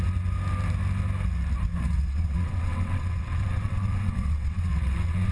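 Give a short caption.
Kawasaki Teryx side-by-side engine running steadily under way, its pitch wavering up and down a little with the throttle.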